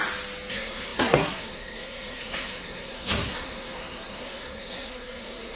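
A knife cutting through raw tuna flesh along the backbone in a few short strokes: one near the start, a louder one just over a second in, and another about three seconds in. A steady electrical hum runs underneath.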